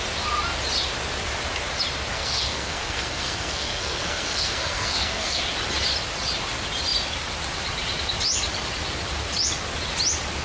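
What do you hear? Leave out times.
Birds chirping in short, sharp calls over a steady background hiss.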